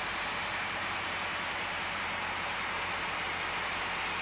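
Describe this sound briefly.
Large vertical band sawmill running and sawing along a teak log: a loud, steady, even noise of blade and machinery with a low hum underneath, unchanging throughout.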